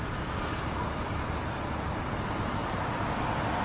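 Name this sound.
vehicle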